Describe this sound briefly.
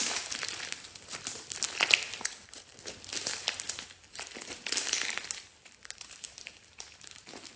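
Hands squeezing, stretching and folding a large mound of glossy slime mixed with small foam beads, giving irregular bursts of wet crackling and popping, with short quieter pauses between handfuls.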